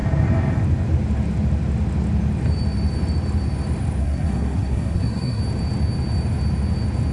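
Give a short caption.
Cummins ISL9 diesel engine of a 2011 NABI 416.15 transit bus running steadily as the bus rides, heard from on board.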